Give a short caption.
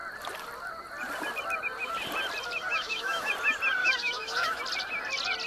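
A large flock of waterfowl calling: a dense chorus of many overlapping calls that goes on throughout.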